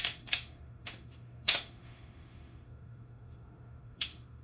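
Unloaded Glock 34 Gen 3 pistol being handled and dry-fired: a handful of sharp metallic clicks of slide and trigger. A close pair comes early, the loudest about one and a half seconds in, and one more near the end as the pistol is aimed.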